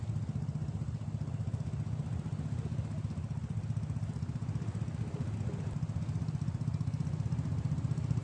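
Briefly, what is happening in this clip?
Engine of a small wooden fishing boat running steadily with a low drone, growing gradually louder as the boat comes closer.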